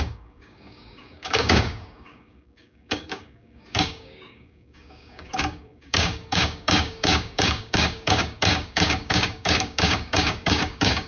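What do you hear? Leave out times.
Royal portable manual typewriter being typed on: a few scattered key strikes.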